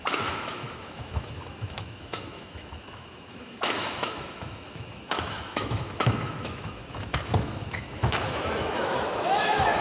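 Badminton rally: the sharp cracks of rackets striking a shuttlecock, about a dozen of them at an uneven pace, the exchanges quickening in the second half.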